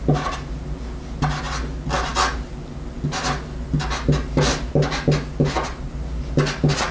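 Sharpie felt-tip marker writing numbers in short, faint, irregular strokes.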